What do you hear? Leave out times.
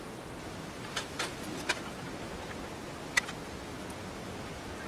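A handful of light, sharp clicks as steel tweezers and a screwdriver touch the metal plate of a Rolex 1570 watch movement.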